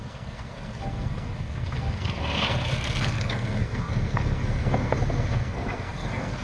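Heavy diesel construction machine engine running, its note getting louder about two seconds in, with a short hiss near the end.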